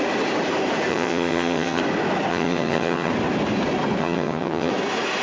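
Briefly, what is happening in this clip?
Freight train's covered hopper cars rolling past close by: a loud, steady rolling noise of steel wheels on rail.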